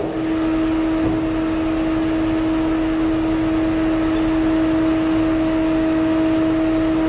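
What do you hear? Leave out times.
Large open-pit mining haul truck running with a steady whine over engine noise as it lowers its dump bed and pulls away.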